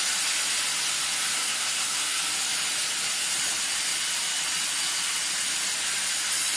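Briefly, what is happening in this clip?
Vertical log band saw with carriage, driven by a 22 kW main motor, running and sawing a log: a steady, even machine noise with a faint hum, holding at one level.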